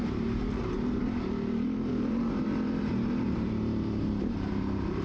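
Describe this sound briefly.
Honda Transalp XL750's 755 cc parallel-twin engine, run through an aftermarket Mivv Dakar exhaust with a decat pipe, revving up and down continuously as the throttle is worked while riding off-road.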